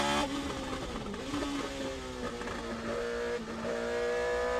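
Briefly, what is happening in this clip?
Tyrrell P34's Ford Cosworth DFV V8, heard onboard, accelerating with rising pitch.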